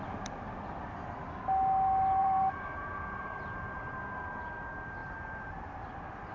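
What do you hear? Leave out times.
Two-tone radio dispatch page.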